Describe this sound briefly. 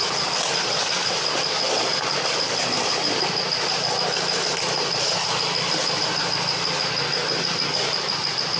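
Steady, high-pitched insect chorus with a rapid, even pulse, with a few sharp ticks over it.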